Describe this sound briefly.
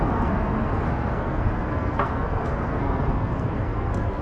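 Steady outdoor city ambience: a continuous low hum of distant traffic, with a couple of faint ticks.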